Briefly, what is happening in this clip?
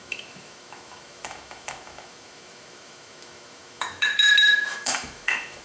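Light taps and knocks of small tools and containers.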